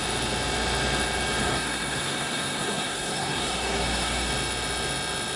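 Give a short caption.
Cutter grinder running an abrasive wheel through a slot in a semi-fired alumina bisque ceramic part, a steady grinding drone with several whine tones.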